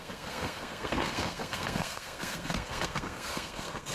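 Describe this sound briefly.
Rustling and crinkling of a nylon air sleeping pad and inflatable pillow being handled and pressed into place.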